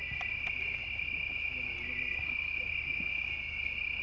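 Crickets chirring steadily at night: one unbroken high-pitched drone, over a low steady hum.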